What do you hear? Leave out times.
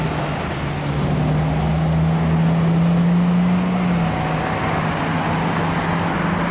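Road traffic at an intersection.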